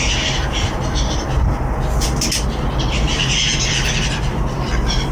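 Black-headed gulls squawking, several harsh calls overlapping, the busiest near the start and again about three and a half seconds in, over a steady low hum.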